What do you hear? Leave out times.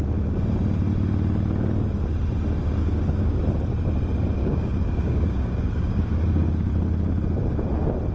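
Harley-Davidson V-twin motorcycle engine running under way, its pitch climbing and dropping with the throttle.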